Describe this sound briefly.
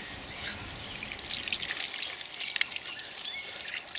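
Spring water trickling steadily from a pipe into a shallow pool.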